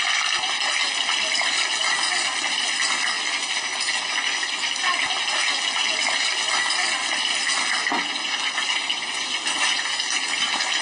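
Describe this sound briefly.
A whole fish is frying in hot oil in a wok, giving a steady, dense crackling sizzle, with occasional sharp taps of the spatula and tongs against the pan.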